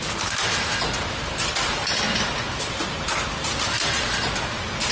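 Container filling and lidding machine running: sharp clacks from its moving parts, roughly one a second, over a steady low hum. The loudest clacks come about half a second and four seconds in.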